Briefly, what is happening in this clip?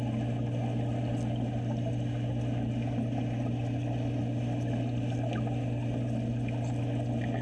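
Underwater wet stick-welding arc: a steady crackling, bubbling rush heard through the water, over a constant low hum.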